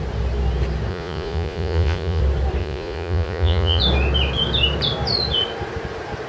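A small songbird sings a short phrase of quick chirps about three and a half seconds in, over a steady low background rumble.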